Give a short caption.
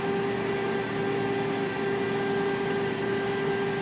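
Metal lathe running with a steady whine while a parting tool cuts through a spinning bearing tube to split it in two.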